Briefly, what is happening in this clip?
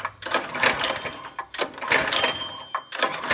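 Predator 212 single-cylinder four-stroke engine being pull-started.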